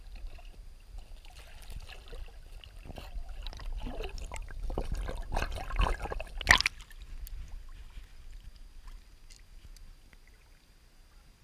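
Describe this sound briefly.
Stream water heard through a camera held underwater: muffled rumbling, sloshing and bubbling crackle, with a few sharp knocks.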